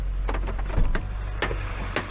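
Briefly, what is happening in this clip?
Tow truck's engine idling steadily with a few faint clicks.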